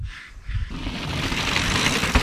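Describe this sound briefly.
Wind buffeting an action camera's microphone, a rushing noise with a low rumble.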